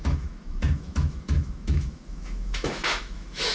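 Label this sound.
pen on paper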